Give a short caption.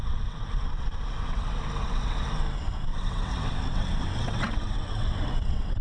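Farm tractor's diesel engine running under load as it pulls a disc plow through dry, cloddy soil, a continuous heavy rumble.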